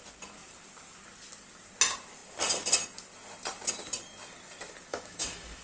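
Sugar syrup and ghee bubbling and sizzling in a metal kadhai, with a steel ladle stirring and clinking against the pan. Fried bread cubes are tipped in midway, with a run of sharp knocks and clinks.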